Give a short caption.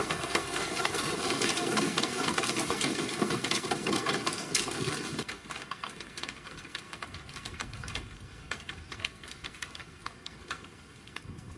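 Rain from a thunderstorm: scattered drops ticking on surfaces.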